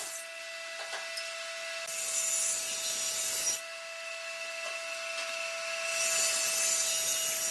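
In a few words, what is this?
table saw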